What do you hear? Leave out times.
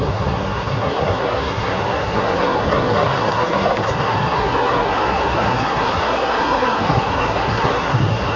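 Wind buffeting a camcorder microphone.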